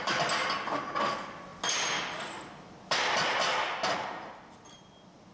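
Chipping hammer knocking slag off a fresh weld on steel angle: a quick run of light metallic taps, then two louder clanks of steel about two and three seconds in that ring on for a second or so, with a few faint clinks near the end.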